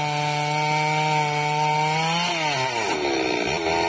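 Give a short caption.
Petrol chainsaw running at high revs while ripping lengthwise through a thick wooden slab to cut square timber. The engine note holds steady.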